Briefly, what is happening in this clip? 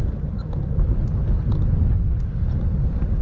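Wind buffeting the microphone on an exposed climb by bike, a steady rough low rumble, with faint scattered ticks above it.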